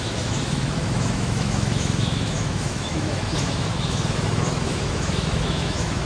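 Outdoor ambience: a steady low rumble under faint, short, high chirps that come every second or so.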